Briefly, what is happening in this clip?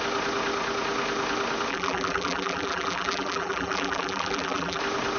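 Volvo Penta KAD42A marine diesel running steadily.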